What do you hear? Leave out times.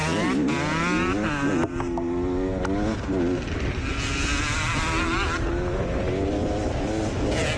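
Dirt bike engine revving up and down through the gears as it rides a rough trail, with wind rush on the microphone and occasional knocks and rattles from the bumps.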